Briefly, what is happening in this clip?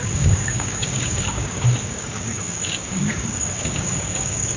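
Insects chirring in the grass: a steady, high continuous buzz, with faint low thumps underneath.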